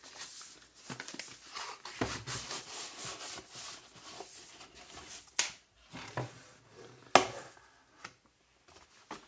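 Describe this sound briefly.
Cardboard chisel-set packaging being handled and slid open by hand: rubbing and rustling of the card sleeve with scattered light clicks, and a few sharp knocks as the box meets the wooden workbench.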